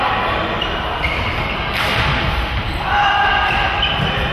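Players' footsteps thudding and shoes squeaking on an indoor sports-hall floor, echoing in the large hall, with one sharp smack about two seconds in.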